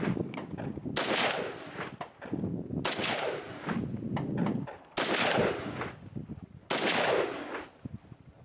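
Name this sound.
rifle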